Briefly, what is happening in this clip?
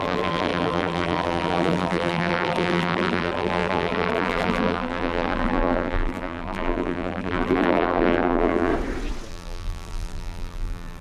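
Jet engines of an Airbus A330 MRTT tanker and a Dassault Rafale fighter flying past together.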